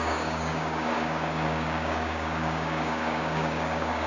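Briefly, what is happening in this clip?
Goodyear blimp's propeller engines running at a steady low drone.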